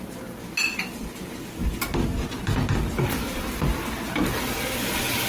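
A slotted spoon stirring bitter melon and egg in a stainless steel pan, knocking and scraping against the pan, with a sharp clack about a second in. The simmering food sizzles with a hiss that grows near the end.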